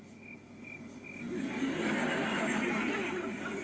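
A sitcom studio audience laughing, swelling up about one and a half seconds in and carrying on to the end, heard through a television's speaker. Before the laughter there are faint, evenly repeated high chirps.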